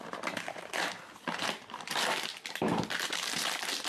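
A cardboard blind box being pulled and torn open, then the foil blind bag inside crinkling and tearing as it is opened, with a run of dense, irregular crackles.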